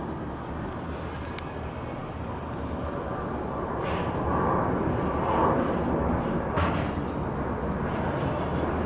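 Jet noise from a Boeing 737-800's twin CFM56 turbofan engines as it flies low overhead on approach with its gear down, a steady rumbling hiss that grows gradually louder.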